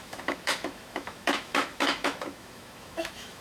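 A quick run of sharp plastic clicks and taps, about ten over two seconds, from a baby's hand on the toy steering panel of a plastic baby walker.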